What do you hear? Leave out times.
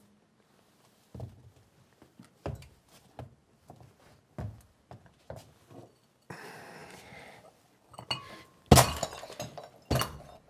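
A small terracotta flower pot being broken up. There are a few light knocks.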